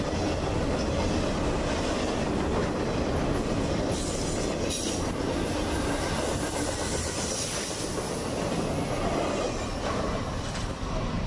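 Freight train cars rolling past, wheels clacking over the rail joints with some wheel squeal; the sound thins a little near the end.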